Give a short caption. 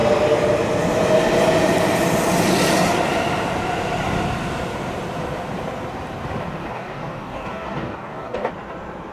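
Seibu 20000 series electric train's Hitachi three-level IGBT-VVVF inverter and traction motors whining as the train accelerates.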